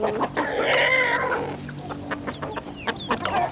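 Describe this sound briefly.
A flock of chickens and roosters feeding at a plastic trough: beaks tap rapidly against the trough, with clucking throughout.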